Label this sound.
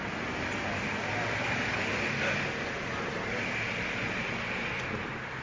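traffic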